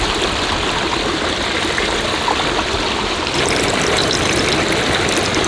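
Breaded sunfish fillets frying in hot oil in a small cast-iron skillet: a steady sizzling hiss, with fine crackling and popping joining in a little past halfway.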